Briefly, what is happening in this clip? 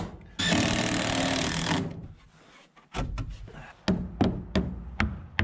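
A cordless DeWalt impact driver driving a screw into wooden door trim in two runs.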